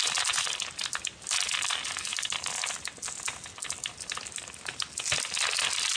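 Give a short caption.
Thin clear plastic bag crinkling in repeated bursts as hands open it and pull a towel out.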